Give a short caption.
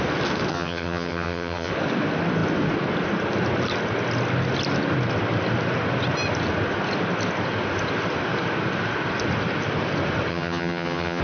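Small waves lapping and washing against the shore close to the microphone: a steady wash with scattered small splashes and drips, over a low rumble.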